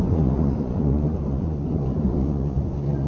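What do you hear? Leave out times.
Thunder during a heavy downpour.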